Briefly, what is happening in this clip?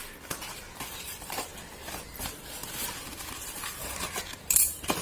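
Paper mailer envelope being slit with a utility knife and torn open by hand: irregular crackling, scraping and ticking of paper.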